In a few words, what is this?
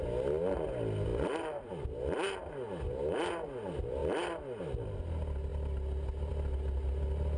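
engine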